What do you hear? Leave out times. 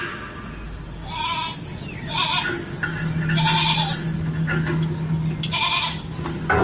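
Goats bleating several times, short wavering calls.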